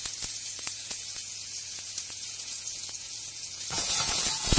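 Cherry tomatoes sizzling in a frying pan over a gas flame, with a few light clicks of a fork against the plate. About four seconds in the sizzling gets louder as the pan is handled, with a low knock.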